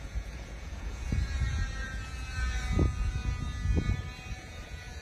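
A small motor passing, its whine slowly falling in pitch, over a low rumble with a few dull thumps, the loudest about two and a half seconds in.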